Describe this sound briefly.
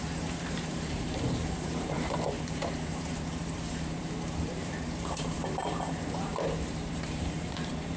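Beef sizzling on a flat-top teppan griddle, with sharp metal clicks and scrapes from a spatula working the plate.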